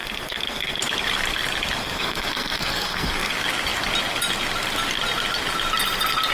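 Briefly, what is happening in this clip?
A thin stream of hot water pouring steadily from a gooseneck kettle onto coffee grounds in a paper filter cone, a slow pour-over brew.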